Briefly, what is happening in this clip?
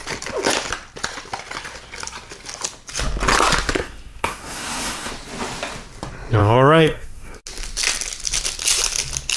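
Cellophane wrap and cardboard of a trading-card box crinkling and tearing as it is opened, with cards being handled and stacked in irregular rustles and clicks.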